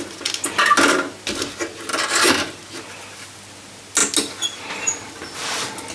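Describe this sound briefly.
Small irregular clicks, taps and short scrapes of hands fitting a thin glass CCFL backlight tube into the plastic lamp holders of an LCD TV's backlight panel.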